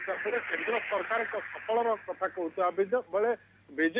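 Speech only: a man reporting in Odia over a telephone line, his voice thin and radio-like, with hiss under it for the first two seconds.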